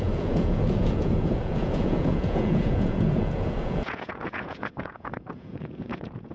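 Armored train rolling along the track close by: a loud, dense rumble and rattle of wagons and wheels on the rails. About four seconds in it stops abruptly, giving way to quieter, irregular sharp knocks and clicks.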